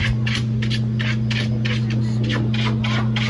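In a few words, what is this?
scratching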